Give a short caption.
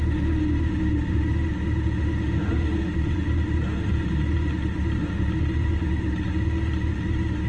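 Motorcycle engines idling together in a steady low rumble.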